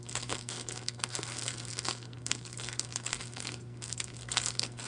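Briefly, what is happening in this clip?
Clear plastic packaging bag crinkling and crackling as hands work it open.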